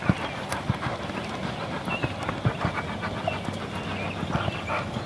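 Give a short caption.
Thoroughbred filly cantering under a rider on sand: a steady run of hoofbeats.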